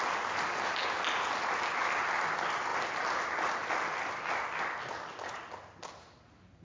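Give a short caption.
Audience applauding after a piano piece.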